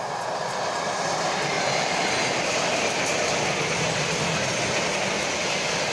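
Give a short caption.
ER9M electric multiple-unit train passing at speed.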